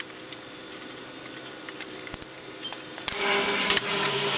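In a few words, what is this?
hand tools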